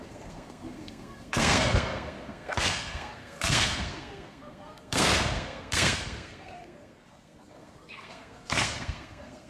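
Black-powder muskets firing blank charges in a scattered skirmish: six separate shots at uneven intervals, each a sharp crack with a fading tail.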